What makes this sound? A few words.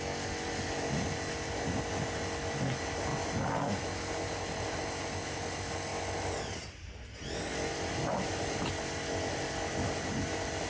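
dog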